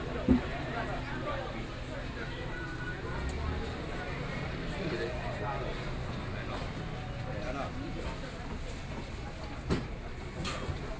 第二果菜批發市場, Taipei City - Wholesale
walking in the Fruit and vegetable wholesale market, Traffic Sound
Binaural recordings
27 February, ~07:00